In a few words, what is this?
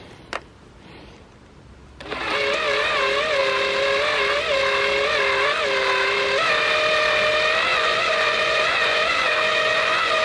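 drill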